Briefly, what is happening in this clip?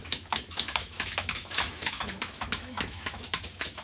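Steel chisels struck by hand mallets on stone.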